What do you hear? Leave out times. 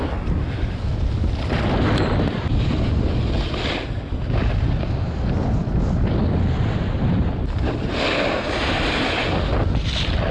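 Wind buffeting the microphone of a fast-moving camera, over a continuous scraping rumble of ski edges sliding on hard-packed snow.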